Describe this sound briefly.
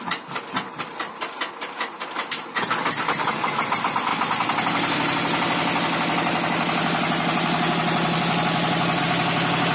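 A 26 HP single-cylinder diesel engine driving a 20 kW generator.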